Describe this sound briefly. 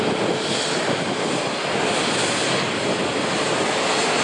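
Jet airliner engines running.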